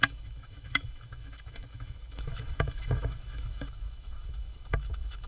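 Running shoes striking a dirt and rock trail in sharp, irregular footfalls, over a steady low rumble of wind and movement on the microphone.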